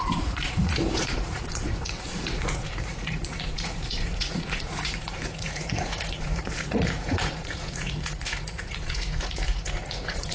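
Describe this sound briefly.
Three-week-old Border Collie puppies lapping and smacking at a shared dish of soft puppy mousse: many small wet clicks and slurps.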